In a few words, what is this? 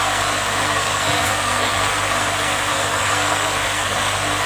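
fan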